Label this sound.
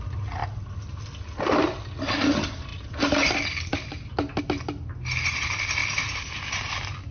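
pouring parts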